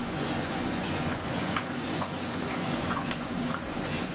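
Food sizzling and crackling in a hot steel kadai on a gas stove, a steady crackle with scattered sharp pops, over a low steady hum.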